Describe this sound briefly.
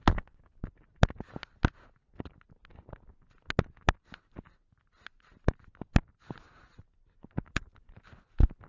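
Handling noise from a small action camera being knocked about and rubbed in the snow: irregular sharp knocks and clicks.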